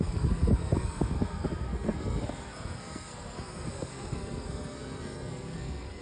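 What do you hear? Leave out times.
Car interior road noise: a steady low rumble from the moving car.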